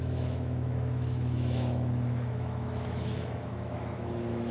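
Cessna 402C's twin turbocharged six-cylinder piston engines and propellers passing high overhead: a steady low drone that eases slightly after the middle.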